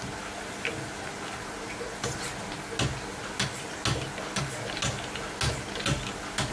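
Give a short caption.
Wicked Edge guided sharpener's hone paddles, faced with 6 micron lapping film, stroking a clamped Benchmade Nakamura 484 M390 blade from both sides. Each stroke gives a sharp tick as the hone meets the steel.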